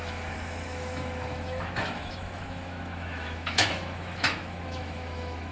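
Long-reach hydraulic excavator working its bucket into a soil bank: the engine runs steadily under a faint steady tone. Three sharp knocks come about two, four and four and a half seconds in, the middle one the loudest.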